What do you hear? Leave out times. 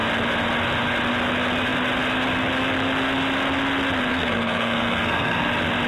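Hillman Imp race car's rear-mounted four-cylinder engine heard from inside the cabin, running loud and steady at high revs. The pitch dips briefly a few times as the revs drop and pick up again.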